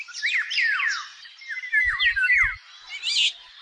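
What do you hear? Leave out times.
Eurasian golden orioles calling.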